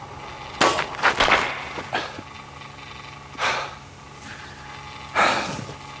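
Baseball bat strikes: two loud, sharp hits a little over half a second in, about half a second apart, followed by a few fainter knocks, then two longer noisy rushes, one near the middle and one near the end.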